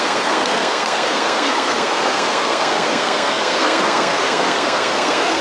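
A backcountry river running over rocks: a steady, even rush of water that holds the same level throughout.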